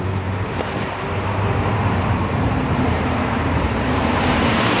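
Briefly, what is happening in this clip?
A road vehicle going by.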